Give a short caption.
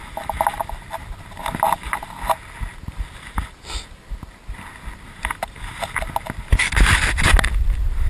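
Mountain bike rolling down a gravel trail: chain and frame rattling, with many sharp clicks and knocks as the tyres hit stones.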